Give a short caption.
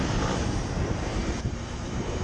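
Yamaha TT-R250 dirt bike's single-cylinder four-stroke engine under way, repeatedly revving up and dropping back through the corners, with wind rushing over the helmet-mounted microphone.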